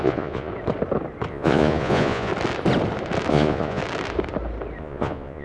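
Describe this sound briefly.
Lesli Powerhouse, a 100-shot 25 mm compound firework cake, firing in rapid succession: a dense stream of launch thumps and shell-burst bangs.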